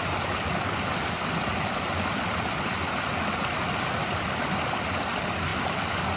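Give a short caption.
Small waterfall and creek tumbling over rocks: a steady rush of running water.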